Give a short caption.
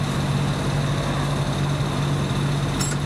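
Fire engine's diesel engine idling steadily.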